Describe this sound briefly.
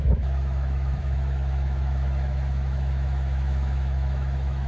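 Sailboat's inboard engine running steadily under way: a constant low drone.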